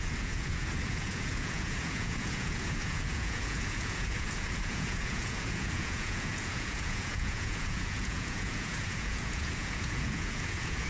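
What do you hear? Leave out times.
Steady rain falling in a thunderstorm, with low thunder rumbling in several swells.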